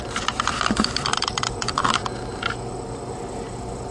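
A quick, irregular run of light clicks and ticks from paper and the camera being handled, bunched in the first two and a half seconds, then only a faint steady background.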